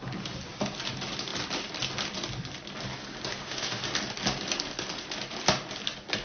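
Gift-wrapping paper rustling and crinkling as a wrapped present is handled and unwrapped, with a few sharper crackles.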